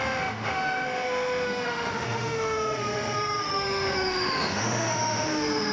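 Ford Focus RS WRC 07 rally car's turbocharged four-cylinder engine and a high transmission whine, heard from inside the car. The revs fall steadily as the car slows, with two brief jumps in pitch about two and four and a half seconds in.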